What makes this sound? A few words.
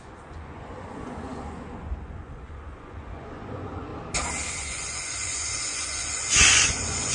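sandblaster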